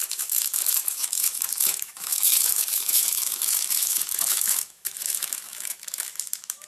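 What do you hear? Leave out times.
Plastic film wrapper of a Milka Tender cake pack crinkling as it is handled and turned over.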